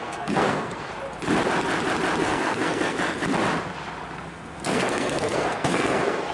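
Machine guns and rifles firing blanks in a reenacted WWII battle: rapid, dense bursts of shots. The firing eases briefly about three and a half seconds in, then picks up again.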